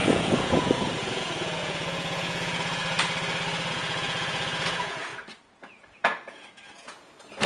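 Motor scooter's small engine running as the scooter slows, then idling with an even low pulse, then switched off about five and a half seconds in. A few faint clicks follow.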